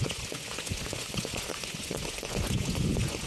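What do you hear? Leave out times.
Steady rain falling on a wet asphalt path and puddles covered in fallen leaves, a dense patter of individual drops. A low rumble swells and fades several times underneath.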